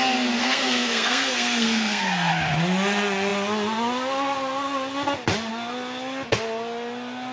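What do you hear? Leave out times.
Renault Clio S1600 rally car's 1.6-litre four-cylinder engine revving hard at full throttle, the revs falling and climbing again through gear changes and corners.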